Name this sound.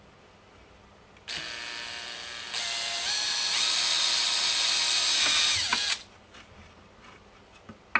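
cordless drill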